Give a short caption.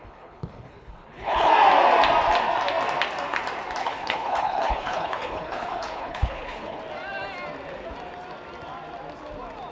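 Live match sound from a football ground: scattered shouts from players and spectators and occasional thuds of the ball being kicked.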